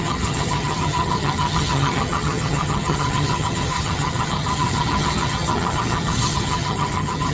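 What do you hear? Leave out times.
Helicopter turbine engine running during start-up: a steady high whine over a low rumble, with the rotor turning.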